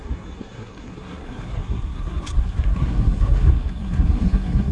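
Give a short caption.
Wind buffeting the microphone of a handlebar-mounted action camera on an electric mountain bike descending a dusty dirt trail, with a fluctuating low rumble of the tyres and frame over rough ground and occasional clicks and knocks.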